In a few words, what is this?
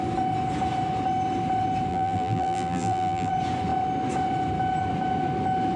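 freight train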